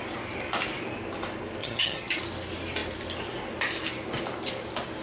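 Irregular light clicks and taps of tableware and food packaging being handled during a meal, a sharp tick every half second or so, over a low steady room hum.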